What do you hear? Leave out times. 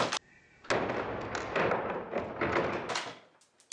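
Blows from a long-handled hammer against a door held shut by a swing-bar door guard.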